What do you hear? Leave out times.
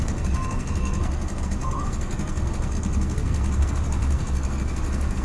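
Vogtlandbahn diesel railcar approaching on the tram-train tracks over a steady low rumble.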